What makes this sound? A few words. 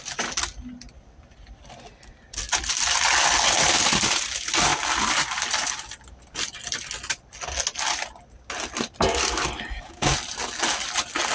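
plastic sheets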